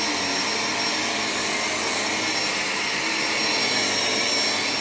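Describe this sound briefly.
Shark NV600 Lift-Away upright vacuum cleaner running steadily as it is pushed back and forth over carpet, with a constant high motor whine over the suction noise.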